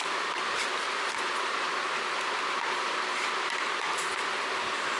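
Screwdriver turning a screw down onto crimped ring terminals on an LED panel's power connector: scattered small sharp clicks and ticks of metal on metal, over a steady background hiss.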